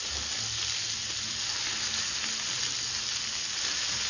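Pork belly, kimchi and garlic sizzling on a hot tabletop grill plate: a steady frying hiss.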